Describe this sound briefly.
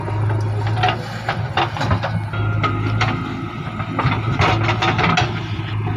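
Diesel engines of a JCB 3DX backhoe loader and an HMT tractor running steadily, with a series of knocks and clatters as the backhoe bucket digs earth and dumps it into the tractor trolley.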